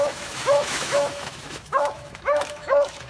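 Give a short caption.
Hunting beagle baying on a rabbit's trail.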